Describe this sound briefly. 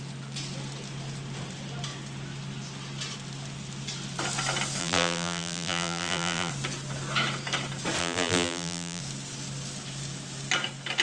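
Chopped onions and green peas frying and sizzling in a black pan over a gas flame, stirred with a steel ladle that scrapes and clatters against the pan several times, over a steady low hum.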